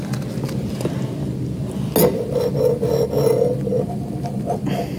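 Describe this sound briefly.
Handling sounds of a metal dental hand instrument and gloved fingers working periodontal dressing on a plastic tooth model.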